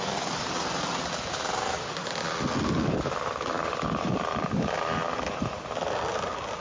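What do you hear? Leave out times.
A pack of 125-class outlaw karts racing on a dirt oval, several small engines revving up and down together in a shifting, overlapping drone.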